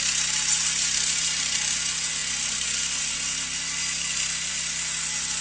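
Small two-stroke brush cutter engine running steadily at idle, a constant even drone with no change in speed.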